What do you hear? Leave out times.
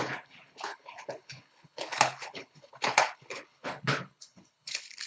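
Hockey card box and packs being opened by hand: wrappers crinkling and tearing, with rustles and light clicks of cards and cardboard.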